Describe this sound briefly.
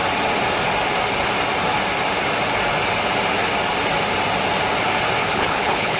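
Numatic Henry vacuum cleaner running steadily, its motor noise unchanging.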